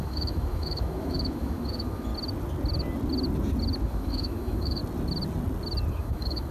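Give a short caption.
Low, steady rumble of a distant jet airliner climbing out after take-off, mixed with wind on the microphone.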